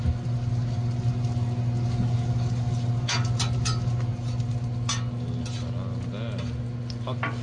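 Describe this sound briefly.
Egg-and-vegetable patties and toast sizzling on a flat steel griddle over a steady low hum. Now and then a metal spatula clicks and scrapes on the griddle plate.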